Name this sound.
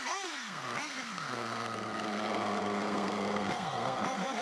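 nitro engine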